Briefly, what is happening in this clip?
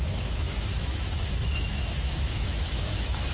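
Forest ambience: a steady, high insect drone over a low rumble.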